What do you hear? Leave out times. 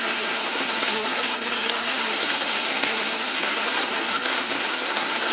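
Electric Melitta burr coffee grinder grinding a hopper of coffee beans.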